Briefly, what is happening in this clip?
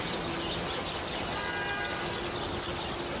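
Outdoor city park ambience: a steady wash of distant background noise.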